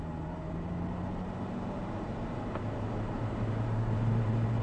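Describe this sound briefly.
Opel Speedster Turbo's 2.0-litre turbocharged four-cylinder engine pulling through the gears, heard from just behind the seats with the top down.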